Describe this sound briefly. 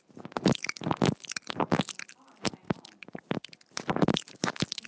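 Teeth nibbling and lips and tongue working on the inline microphone of wired earbuds held at the mouth.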